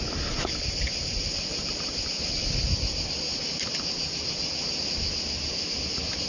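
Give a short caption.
Steady, high-pitched chorus of summer insects, unbroken throughout.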